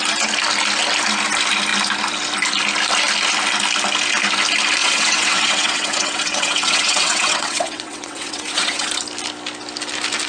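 Water pouring out of a plastic fish bag through a small mesh aquarium net into a bucket of water, a steady splashing trickle that eases off about seven and a half seconds in.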